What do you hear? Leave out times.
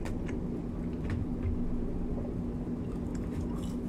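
A person chewing and biting french fries close to the microphone: soft, faint mouth sounds with small scattered crunches. A steady low hum runs underneath.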